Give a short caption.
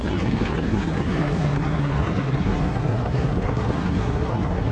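Kawasaki Ninja ZX-10R inline-four engine running on the move, its pitch rising and falling with throttle and gear changes, under heavy wind noise on the microphone.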